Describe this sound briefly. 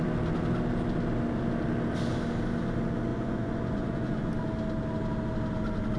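Mercedes-Benz Citaro city bus idling at a stop.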